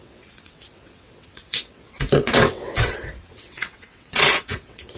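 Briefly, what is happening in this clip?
Small craft scissors snipping satin ribbon ends on card tags.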